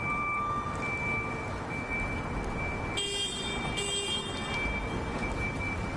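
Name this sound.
railcar mover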